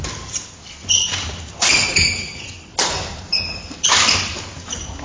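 Badminton rally on a wooden gym floor: sharp racket hits on the shuttlecock and footfalls, echoing in the hall, with short high squeaks of court shoes several times.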